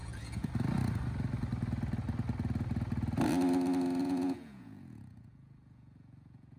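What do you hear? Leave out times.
A Honda factory supercross bike's four-stroke single-cylinder engine being revved on the sound-check stand.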